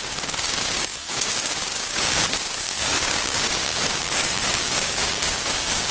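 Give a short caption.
Loud static hiss from an edited glitch-style noise effect.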